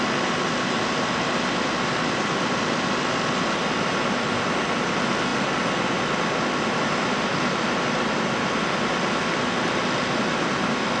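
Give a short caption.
Steady drone of engines running at a vehicle extrication scene.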